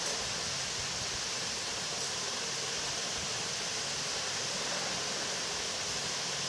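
A steady, even hiss of background noise with a faint low hum under it.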